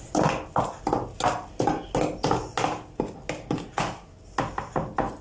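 A metal spoon stirring seasoned flour in a bowl, scraping and tapping against the bowl in quick strokes, about three a second, which stop shortly before the end.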